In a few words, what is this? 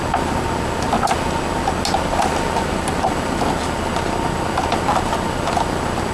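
wire connector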